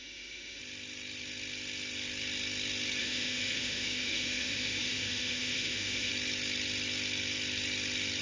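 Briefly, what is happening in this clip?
Steady electric buzzing hum with a hiss, as of a small aquarium pump running.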